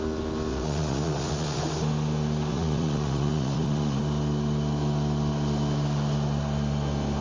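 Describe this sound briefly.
Outboard motor on a small open boat running steadily at speed, with wind and rushing water.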